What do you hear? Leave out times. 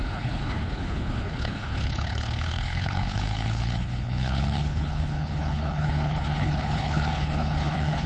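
Farm tractor's diesel engine running under load while it hauls a beach seine net.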